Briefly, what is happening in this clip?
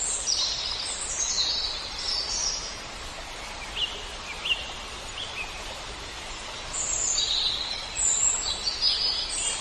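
Birds chirping in four spells of quick, high calls over a steady rushing hiss like running water.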